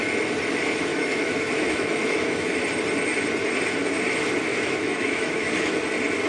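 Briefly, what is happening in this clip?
Metal lathe running while a carbide boring tool cuts the bore of a cast phosphor-bronze bushing: an even machine hum with a steady high whine.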